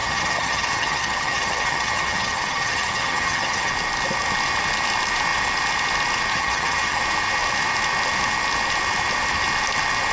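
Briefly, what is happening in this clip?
Steady underwater hiss of the open sea, with faint scattered ticks and a thin high steady tone, as heard by a camera below the surface.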